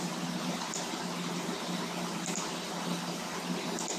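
Scattered sharp clicks from a computer being worked: single clicks about a second apart at first, then quick double clicks near the middle and again near the end, over a low steady hum.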